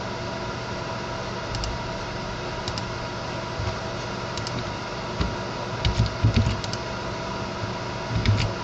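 Scattered clicks and taps of a computer keyboard and mouse, with a quick run of several about two-thirds of the way through, over a steady faint hum.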